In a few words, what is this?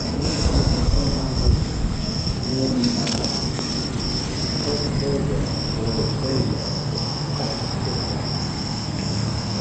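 cricket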